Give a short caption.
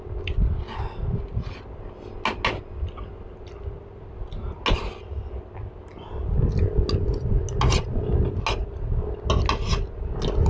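Mukbang eating sounds on a clip-on microphone: frequent sharp clicks and clinks of cutlery and dishes as food is handled, with chewing, over a faint steady hum.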